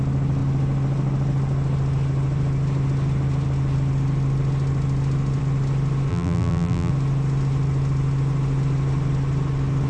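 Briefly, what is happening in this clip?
Helicopter in flight: a steady, loud drone of rotor and engine with a strong low hum.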